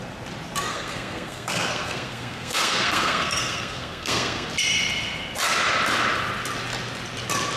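Badminton rackets striking a shuttlecock in a fast doubles rally: about ten sharp cracks spaced a half-second to a second apart, echoing in a large hall.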